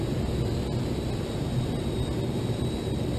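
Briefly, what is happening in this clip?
Steady rush of air streaming past a sailplane's canopy in gliding flight, loud and even inside the cockpit.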